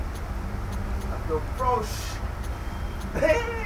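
Short bits of a person's voice, about one and a half seconds in and again near the end, over a steady low rumble. Faint ticks recur at an even pace underneath.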